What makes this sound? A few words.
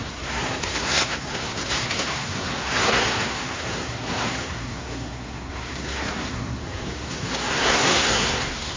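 tarp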